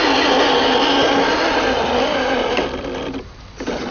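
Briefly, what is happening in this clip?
Electric motor and gearbox of a radio-controlled scale off-road truck whining under load as it crawls up a steep dirt slope.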